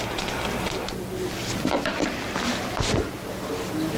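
Scattered light clicks and small knocks of objects being handled on a lab bench while a candle is being lit, with one louder knock about three seconds in.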